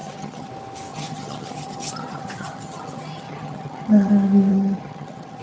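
A woman's short closed-mouth hum, under a second long near the end, stepping down slightly in pitch. Faint light rustling and a faint steady high whine run beneath it.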